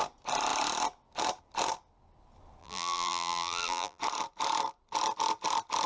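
Cordless Makita driver driving a 3-inch exterior screw through a wooden fascia board into a rafter tail. It runs in two long bursts, the second rising slightly in pitch, then gives a quick string of short trigger pulses that seat the screw so it just dimples the wood.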